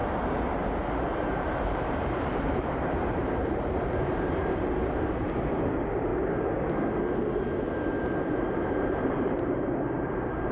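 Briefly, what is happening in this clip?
Panavia Tornado's twin Rolls-Royce RB199 turbofans at full afterburner, a loud, steady jet noise as it takes off and climbs away.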